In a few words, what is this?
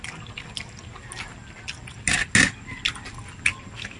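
rooster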